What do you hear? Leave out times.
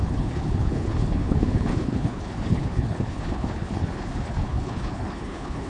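Swollen, muddy floodwater rushing across a road ford, with the engines of a bus and a truck driving through the water.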